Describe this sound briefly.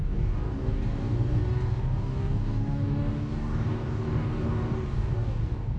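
Ferrari 308 QV's transverse mid-mounted 3.0-litre four-valve V8 running as the car pulls away and drives. Its pitch rises and falls several times as it accelerates and lifts off.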